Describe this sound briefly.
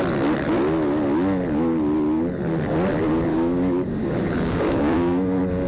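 Dirt bike engine revving hard and falling off again and again as the rider works the throttle and gears on a motocross track, heard close up from an onboard camera, with rushing wind noise over the microphone.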